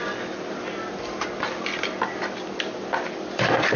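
Aluminum foil and raw shrimp being handled in a foil-lined bowl: light scattered clicks and rustles, then louder crinkling of the foil about three and a half seconds in.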